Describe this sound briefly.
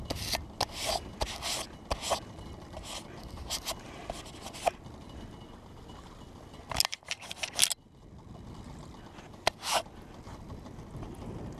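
Handling noise from a wet action camera being wiped dry by hand and cloth: rubbing and scraping on the housing with many sharp clicks and knocks, over a low rumble.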